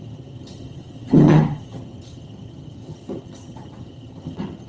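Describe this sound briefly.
Cookware and utensils being handled at a kitchen counter during cooking, with small clicks throughout.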